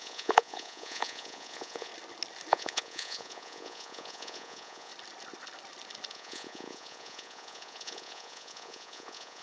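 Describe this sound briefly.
Underwater sound through a diving camera: a steady hiss with scattered sharp clicks.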